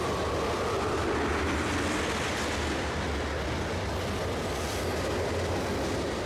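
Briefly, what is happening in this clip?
A freight train's cars, covered hoppers and boxcars, rolling past at speed: steel wheels clattering over the rail joints in a steady loud rumble.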